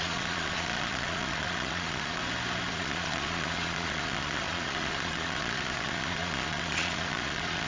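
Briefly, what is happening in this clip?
Steady low hum and hiss with no voices, with a few faint ticks.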